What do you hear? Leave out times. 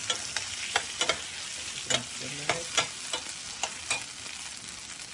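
Potato pieces frying in ghee in a stainless steel pan.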